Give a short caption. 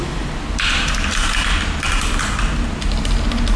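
Computer keyboard being typed on in short bursts of faint clicks, with pauses between the bursts.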